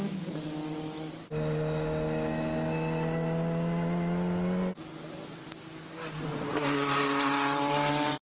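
Ford Zakspeed Turbo Capri race car's turbocharged four-cylinder engine running hard at high revs. It first fades as the car pulls away, then is heard loud and steady from on board with its pitch slowly rising, then grows louder again as the car approaches. The sound cuts off abruptly shortly before the end.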